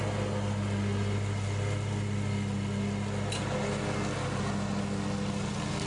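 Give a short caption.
Zero-turn riding mower's engine running steadily as it drives across the lawn.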